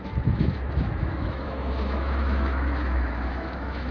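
A motor vehicle passing on the street: tyre and engine noise swelling about two seconds in and easing off, over a steady low rumble.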